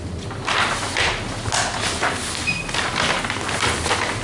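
Large printed paper sheets being handled and folded, a run of irregular crackling rustles starting about a second in.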